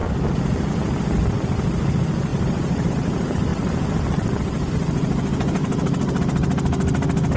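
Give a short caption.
Light helicopter's engine and rotor running steadily, heard from inside the cabin as a continuous low hum.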